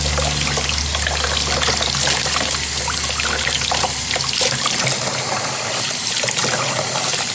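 Tap water running from a kitchen faucet, splashing over a wet puppy held under the stream and pattering into a plastic tub in the sink, with a steady pour and many small splashes.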